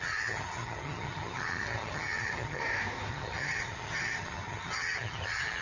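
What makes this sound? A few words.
bird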